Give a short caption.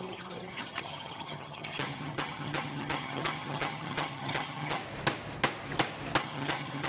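Sharp knocking strikes on a hard surface.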